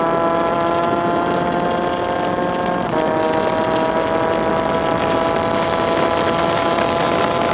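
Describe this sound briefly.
Superkart's two-stroke racing engine heard onboard, accelerating hard with its pitch climbing steadily in each gear and stepping down at every upshift.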